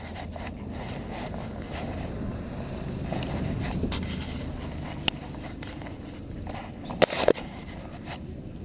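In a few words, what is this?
minibus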